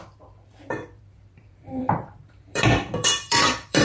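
Spoon and small ceramic bowl tapping faintly as green olives are tipped into a saucepan. In the second half come about four sharp clanks of a spoon against the metal saucepan as the pasta is stirred; these are the loudest sounds.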